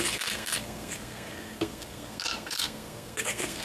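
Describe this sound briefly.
Small shotshell reloading components being handled on the bench: rattling, clicking and rustling in about seven short bursts with brief pauses between them.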